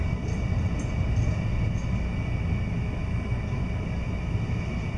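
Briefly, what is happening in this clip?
Electric train heard from inside the carriage as it slows into a station: a steady low rumble of wheels and running gear.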